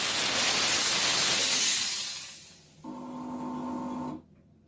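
Steam cleaner jetting steam in a loud, steady hiss that fades out about two and a half seconds in. A steady electric buzz follows for about a second and cuts off, then a single click near the end.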